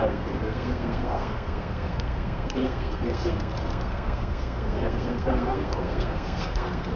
Muhlenberg College, West Chew Street, Allentown, PA, USA - In the Red Door
Muhlenberg students studying for finals in a study space the student union.